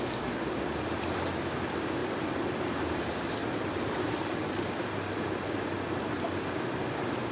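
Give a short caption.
River water rushing steadily over rocks in shallow rapids.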